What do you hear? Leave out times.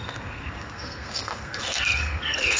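Small songbirds calling faintly.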